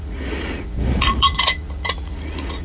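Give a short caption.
Light clinks and taps from a crystal-infuser water bottle being handled.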